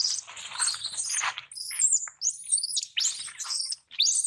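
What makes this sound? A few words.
monkey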